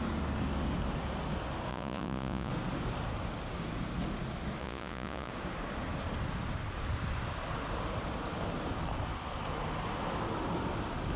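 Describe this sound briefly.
Street ambience of road traffic.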